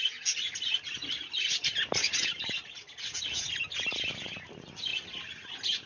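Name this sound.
budgie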